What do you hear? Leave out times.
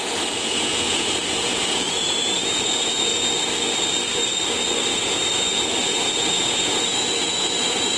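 Hago siphon oil burner firing: a steady roar of burning, air-atomized oil. Over it, a thin whistle steps up in pitch several times.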